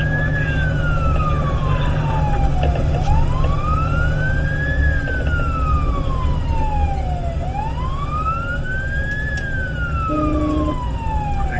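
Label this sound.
siren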